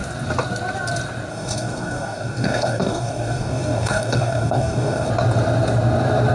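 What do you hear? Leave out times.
Hands working a thick jerk marinade into raw chicken in a metal baking pan: soft wet squishing with a few sharp clicks and taps.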